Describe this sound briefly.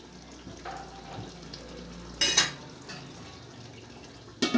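Aluminium pot of rice water heating on a gas burner, nearly at the boil, with a faint steady hiss.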